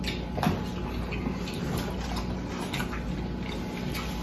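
People eating a seafood boil of clams, mussels and corn on the cob: quiet, wet chewing and small mouth clicks and smacks scattered throughout, over a low steady hum.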